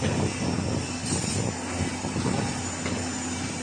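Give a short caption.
Steady drone of heavy construction machinery running, with a constant low hum.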